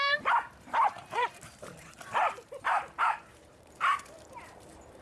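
A dog barking repeatedly in short, high-pitched barks, about eight of them, stopping about four seconds in.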